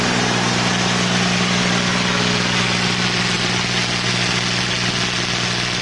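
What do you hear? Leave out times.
Tractor diesel engine running steadily on an 80% jatropha biodiesel blend, with an even, unchanging engine note.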